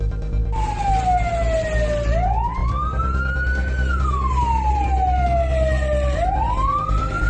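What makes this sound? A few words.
siren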